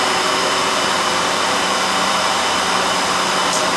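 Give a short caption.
Film projector running.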